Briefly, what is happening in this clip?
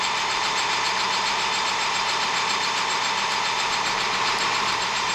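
Metal lathe boring a thin-walled steel part, spindle and cut running steadily, with a held ringing tone from boring-bar chatter as the tool feeds back out of the bore.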